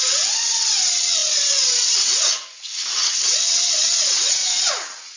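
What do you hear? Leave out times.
Handheld cut-off wheel spinning at high speed and cutting a steel rod clamped in a vise, its whine sagging and wavering as it bites, in four runs with short pauses between.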